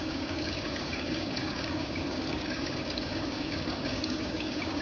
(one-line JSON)
{"title": "R. Cerca, Almada, Portugal - Fonte", "date": "2018-04-04 15:20:00", "description": "Água a cair da fonte da Casa da Cerca", "latitude": "38.68", "longitude": "-9.16", "altitude": "48", "timezone": "Europe/Lisbon"}